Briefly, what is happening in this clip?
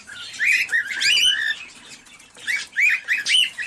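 A room of caged small birds, budgerigars among them, chirping and chattering almost without pause in quick, high warbling phrases, with a few short lulls.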